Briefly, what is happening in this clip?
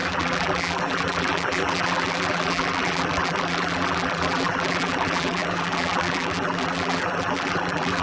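A steady rushing hiss, with a few isolated sharp pops from a burning wood campfire.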